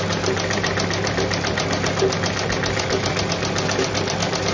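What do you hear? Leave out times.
Black Usha sewing machine stitching a seam through layered cloth.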